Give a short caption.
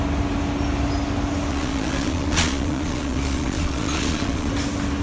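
Cabin noise of an SMRT C151A metro train pulling into a station and slowing to a stop.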